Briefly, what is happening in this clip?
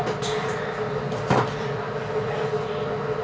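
A few soft knocks and handling sounds.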